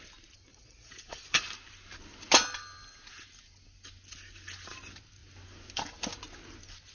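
Firewood being laid onto embers in a small folding steel camping grill: a few light knocks and clinks, with one loud knock about two seconds in that leaves a short metallic ring, and more knocks near the end as a second log goes in.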